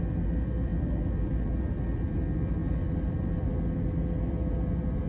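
Jet airliner heard from inside the cabin on its takeoff roll: the engines at takeoff power give a loud, steady rumble with a steady whine on top.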